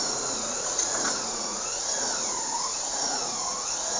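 Taiwan-made wood spindle machine running steadily under its electric motor: a continuous whir with a faint whine that rises and falls about once a second. It is running normally, with no fault after its repair.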